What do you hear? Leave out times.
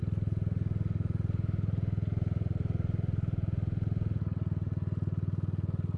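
Small motorcycle engine running steadily while riding along a dirt road.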